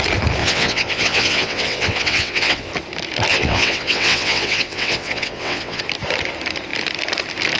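Rustling and crackling of dry grass and leaf litter as someone walks barefoot through brush, with stems brushing and snapping in many small irregular clicks.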